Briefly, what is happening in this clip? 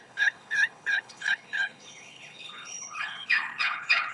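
Wild turkey hen yelping.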